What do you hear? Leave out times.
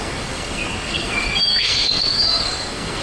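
Birds chirping over a steady outdoor hiss.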